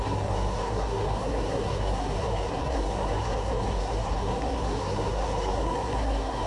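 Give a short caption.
Mondial Turbine thrill ride's drive running as its arm lowers the gondola from the top back down to the loading platform: a steady mechanical hum with several held tones, over a heavy low rumble of wind on the microphone.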